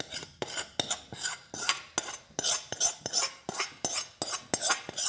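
A steel spoon scraping cooked chickpeas out of a metal pan into a glass bowl, in a quick run of scrapes, about three or four a second.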